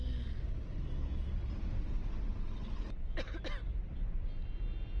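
Steady low rumble of a car's engine and tyres, heard from inside the cabin while driving. A brief, sharper sound comes a little past three seconds in.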